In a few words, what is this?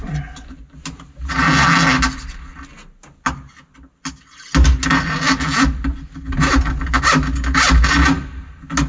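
hand work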